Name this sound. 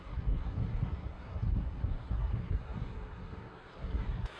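wind, fountain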